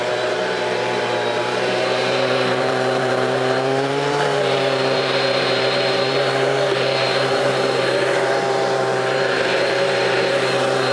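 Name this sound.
leaf blower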